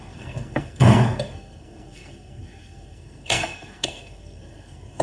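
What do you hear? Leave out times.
Metal fork clinking and scraping against a plate while eating.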